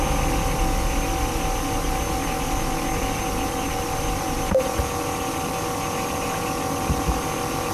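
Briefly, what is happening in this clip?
Computer cooling fan humming steadily as the machine compiles under heavy CPU load, with a few faint clicks.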